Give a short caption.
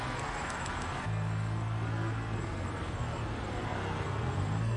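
Street traffic: cars passing over a steady road noise.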